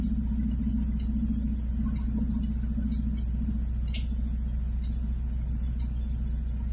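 A road vehicle's engine and tyre noise heard from inside the cabin as it makes a slow U-turn: a steady low rumble, with one faint click about three and a half seconds in.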